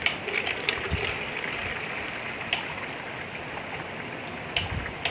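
Coconut milk poured slowly from a metal basin through a mesh cloth strainer into a plastic container: a faint steady trickle with a few soft ticks.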